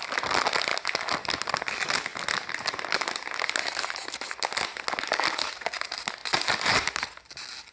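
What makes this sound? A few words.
snack bag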